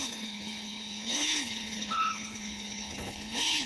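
Nitro-powered RC buggy engine running with a steady buzzing tone, its pitch stepping up briefly and dropping back a few times as the throttle is blipped.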